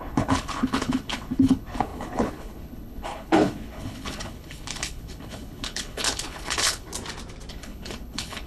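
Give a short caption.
Hands handling a box of trading cards and a foil card pack: light rustles, clicks and crinkling of the foil wrapper.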